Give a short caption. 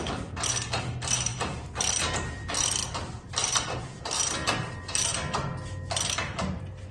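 Hand ratchet wrench clicking, stroke after stroke, as mounting bolts are tightened.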